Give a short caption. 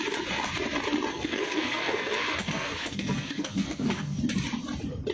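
Fireworks display: a dense, continuous crackling and fizzing from many bursting shells and a fountain.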